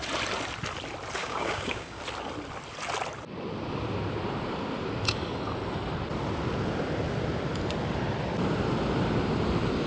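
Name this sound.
spillway water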